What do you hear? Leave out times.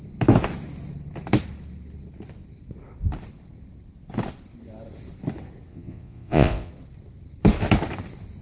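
A standing dead tree trunk being shoved back and forth.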